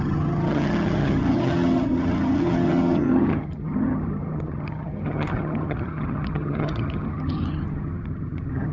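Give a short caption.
Formula Offroad unlimited-class buggy engine heard from the onboard camera inside the cockpit, revving hard in repeated rising and falling surges as it claws up the slope, with steadier high revs in between.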